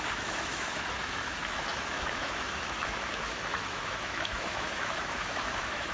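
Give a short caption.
Steady rush of flowing water.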